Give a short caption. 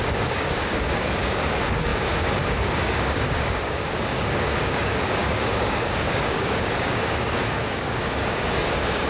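Fast-flowing river rushing steadily over rocks and rapids, with a low rumble of wind on the microphone.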